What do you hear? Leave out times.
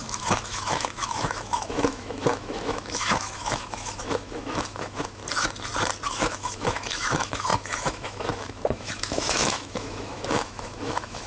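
Person biting and chewing a chunk of soft freezer frost, with a steady run of crisp crunching.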